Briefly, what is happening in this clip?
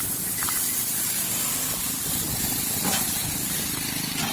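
Low rumbling with a few sharp knocks as a loaded dolly sits and shifts on a truck's diamond-plate liftgate.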